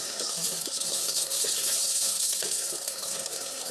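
Steady rain with water running and splashing, a continuous hiss.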